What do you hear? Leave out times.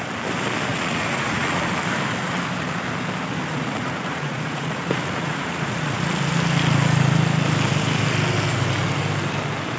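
Steady rain falling on pavement, with cars and motorbikes passing on the wet road.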